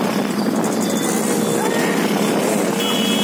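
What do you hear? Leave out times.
Several motorcycles running together at steady riding speed, their engines a continuous hum, with people's voices over them.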